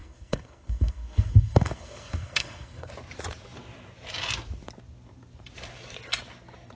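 Phone handling noise as the phone is swung down and covered: irregular low thumps and knocks, a few sharp clicks, and a stretch of rustling against fabric. The heaviest thumps come about a half to one and a half seconds in.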